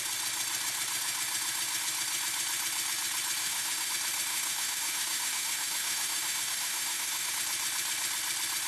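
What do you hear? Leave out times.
Wooden model steam engine running on compressed air: a rapid, even chuffing of air exhausting from the cylinder with each stroke, over a hiss of air. It grows steadily louder.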